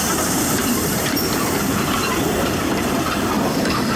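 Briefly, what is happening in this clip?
Narrow-gauge forest railway train rolling past at close range, carriages clattering loudly over the rails.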